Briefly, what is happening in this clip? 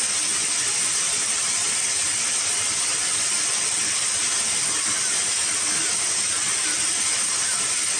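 Pressure cooker on a wood fire hissing steadily as steam escapes from its lid vent.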